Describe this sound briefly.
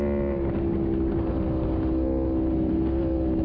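Motorcycle engine running at road speed with wind and tyre rush.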